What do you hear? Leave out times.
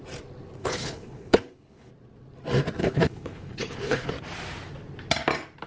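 A kitchen knife slitting the packing tape on a cardboard box, with scraping rasps and knocks as the box is cut open and handled.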